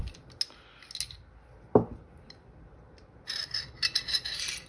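Steel parts of a Beretta 92X slide and barrel knocking and clicking together as the barrel is worked out of the slide: a dull knock at the start, a sharper metal knock about two seconds in, then a quick run of small metallic clicks and rattles near the end.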